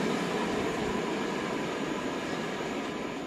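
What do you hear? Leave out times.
Freight train of flat wagons rolling past at speed, a loud steady rolling noise from wheels on rails.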